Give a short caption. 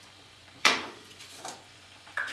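Jars, lids and cups being handled on a kitchen counter.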